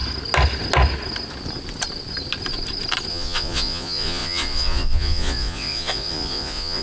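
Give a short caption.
Crickets chirping steadily throughout.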